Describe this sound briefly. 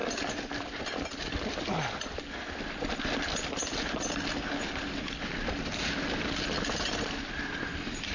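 Mountain bike rolling along a dirt trail strewn with dry leaves: steady tyre noise with the bike rattling over bumps. There are louder knocks several times.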